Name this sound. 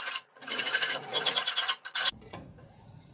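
file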